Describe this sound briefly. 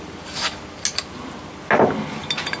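Hand valve-seat cutter scraping round the small valve seat of a 139QMB moped cylinder head, touching up the 30° top chamfer.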